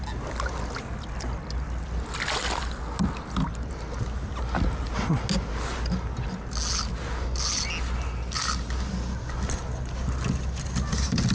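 Handling noise as a redfin is netted and lifted aboard a plastic kayak: knocks and scrapes of the landing net, rod and hands against the hull. There are sharp clicks about three and a half and five and a half seconds in, short scraping rustles a little later, and a loud knock near the end.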